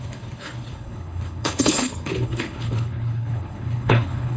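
A spoon clinking and tapping against a bowl as coffee powder is tipped in: a few light taps, the loudest just under two seconds in, over a low steady hum.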